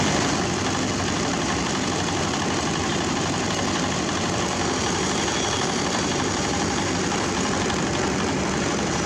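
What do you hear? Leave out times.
Diesel engine of a Komatsu PC200 hydraulic excavator running steadily while it digs and loads a dump truck, mixed with street traffic noise.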